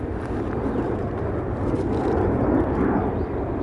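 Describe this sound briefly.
Kawasaki C-1 military transport jet flying past, its two JT8D turbofan engines making a steady jet rumble.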